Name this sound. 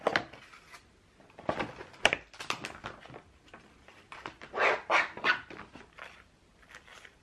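plastic packaging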